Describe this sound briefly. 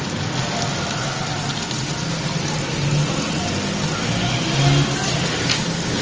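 Beef curry simmering and sizzling in an aluminium pressure-cooker pot over a gas flame: a steady hiss with a low hum beneath and a few faint ticks.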